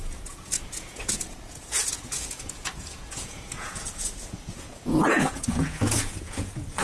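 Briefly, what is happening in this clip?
Entlebucher mountain dog puppy moving about on wooden decking, its steps and claws making scattered light clicks and knocks.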